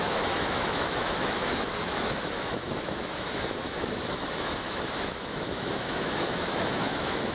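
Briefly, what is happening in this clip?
Iguaçu Falls' cascades and the rapids below them rushing: a loud, steady wall of falling and churning water, with wind buffeting the microphone.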